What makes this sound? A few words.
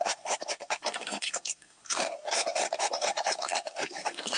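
chewing snack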